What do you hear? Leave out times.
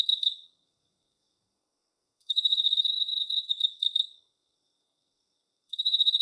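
Male Emma field cricket (Teleogryllus emma) singing.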